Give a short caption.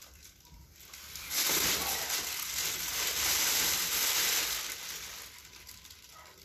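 Crinkly rustling.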